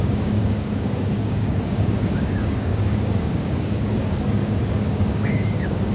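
Tour boat's engine drone, steady and low, under a rush of wind and water. A few short high chirps that rise and fall sound over it.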